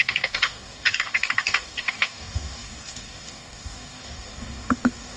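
Fast typing on a computer keyboard in quick runs of keystrokes that stop about two seconds in, followed by two single clicks about four and a half seconds in.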